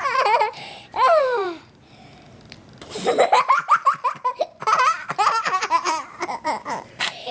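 Small child laughing hard from being tickled: two falling squeals of laughter, a short pause, then a long run of quick, pulsing belly laughs.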